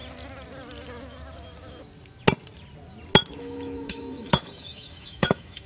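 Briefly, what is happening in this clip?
Heavy knife chopping raw rabbit meat and bone on a wooden tree-stump block.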